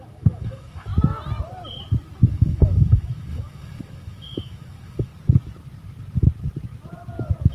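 A volleyball being struck again and again during a rally, a series of sharp thumps, with players' shouts in between.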